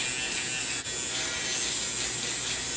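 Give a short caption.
Finishing Touch Flawless battery-powered facial hair remover running with a slight, steady buzz as it is pressed and moved over the cheek and upper lip.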